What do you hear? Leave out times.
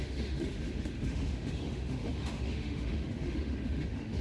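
Freight cars of a slow-moving CN freight train rolling past close by: a steady rumble with irregular clicks and clanks from the wheels over the rail joints.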